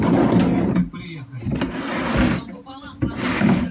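A wooden pull-out cabinet section running on white metal drawer slides: three rasping sliding strokes, the first about a second long, with a sharp knock as it stops about half a second in and again near the end.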